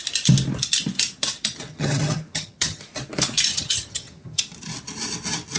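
Utility knife blade cutting through packing tape on a cardboard box: a run of irregular short scratches and clicks as the blade drags and catches along the taped seam.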